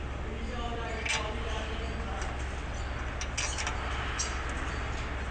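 Loose metal bolts and fittings clinking in the hand during hand work on an air compressor head: a sharp click about a second in, and a couple of lighter clicks around four seconds.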